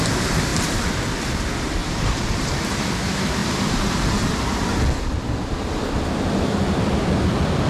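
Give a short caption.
Wind rushing over the microphone of a camera riding along on a bicycle.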